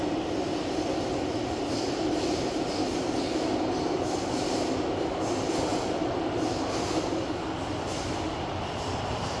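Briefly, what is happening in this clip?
Running noise of an SMRT CT251 metro train heard from inside the passenger car while it is under way: a steady rumble of wheels on rail and the drive.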